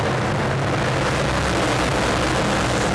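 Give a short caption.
A pack of dirt modified race cars running together on a clay oval, their V8 engines at racing speed, loud and steady.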